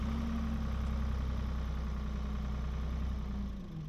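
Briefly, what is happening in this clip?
Ford 555 backhoe's diesel engine running under load while the hydraulics push over a tree.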